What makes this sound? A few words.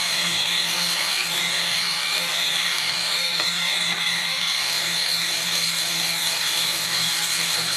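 palm sander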